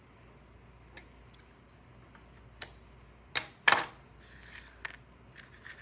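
Metal scissors clacking against a wooden tabletop as they are handled and set down: three sharp clicks near the middle, the last the loudest. Soft rustling of the cardboard and yarn piece being picked up follows.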